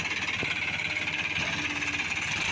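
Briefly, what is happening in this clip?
Diesel engines working.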